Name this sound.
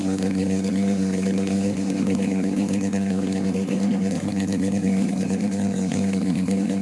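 car engine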